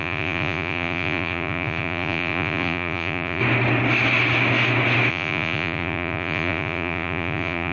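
Steady low hum and hiss of a running appliance, growing slightly louder and higher-pitched about four seconds in.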